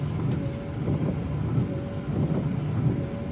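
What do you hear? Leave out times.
Steady low rumble of engine and road noise inside the cabin of a double-decker coach driving in the rain.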